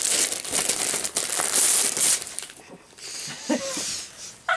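Gift wrapping paper being torn and crumpled as a present is unwrapped, dense rustling for about two and a half seconds, then quieter with a few short vocal sounds near the end.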